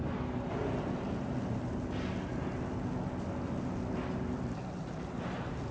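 Construction-site heavy machinery: a diesel engine drones steadily, with short bursts of hiss every couple of seconds. The drone shifts about four and a half seconds in.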